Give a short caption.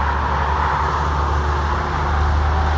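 Highway traffic with heavy diesel trucks passing.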